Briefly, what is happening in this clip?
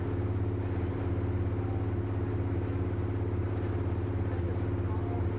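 Motorboat engine running steadily under way, a loud, even drone with several low pitched tones over the rush of wind and water.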